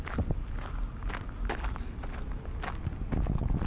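Footsteps crunching on a gravel path at an irregular walking pace, over a low wind rumble on the microphone.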